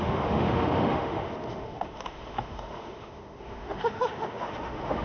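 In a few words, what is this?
surf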